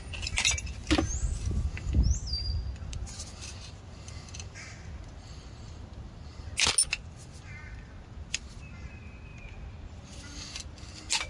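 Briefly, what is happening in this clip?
Pliers clicking and snapping against a rusted pivot washer (C-clip) on a drum brake shoe as it is peeled away piece by piece: a few sharp metallic clicks.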